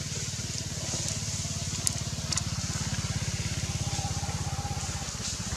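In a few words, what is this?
engine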